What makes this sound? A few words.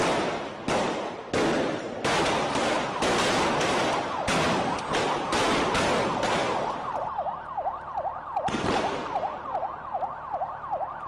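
bangs, siren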